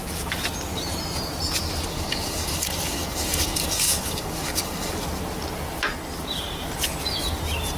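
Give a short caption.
Cloth rag wiping around the camshaft adjuster bore on the engine.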